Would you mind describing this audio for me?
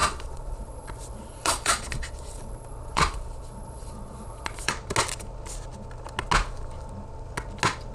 Sound effects > Objects / House appliances
FOLYProp-Blue Snowball Microphone DVD Case, Open, Close Nicholas Judy TDC
A DVD case opening and closing.
close, foley, Blue-Snowball, case, Blue-brand, open, dvd